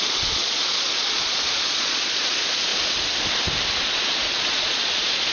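Waterfall cascading over rocks into a pool, a steady, even rush of falling water.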